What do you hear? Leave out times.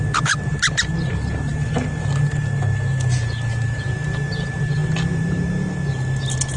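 A cockatiel in a wire cage giving short, sharp chirps, singly and in quick runs of three or four, over a steady low rumble of road traffic.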